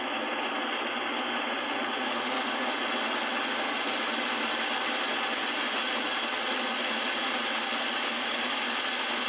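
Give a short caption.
Mueller spin dryer's electric motor starting on a replacement capacitor and spinning up: a rapid rattling that quickens and smooths into a steady whirr, growing louder as it gains speed. The motor runs, so the new capacitor works.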